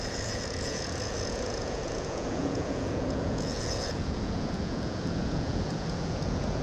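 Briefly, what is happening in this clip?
Steady rush of creek water running over rapids.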